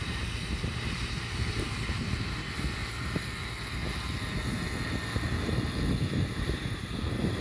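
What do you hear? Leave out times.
New Holland farm tractor's diesel engine running steadily under load while pulling a cultivator through dry soil, growing gradually louder over the stretch.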